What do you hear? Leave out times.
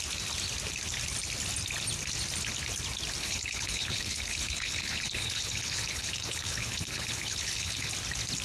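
Muscovy ducklings peeping continually as they forage.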